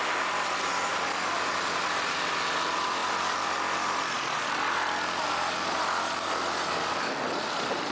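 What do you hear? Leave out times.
Quad bike (ATV) engines running under throttle on a dirt track, the engine pitch rising and falling several times as the throttle changes, over a steady rushing noise.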